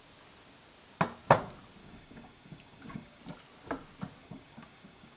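Two sharp knocks, then a wooden spoon stirring cubed potatoes in water in an aluminium stockpot, knocking lightly and unevenly against the pot a couple of times a second.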